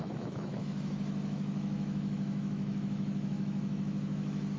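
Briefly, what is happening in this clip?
Diesel generator set running steadily, a constant engine hum with little change in pitch.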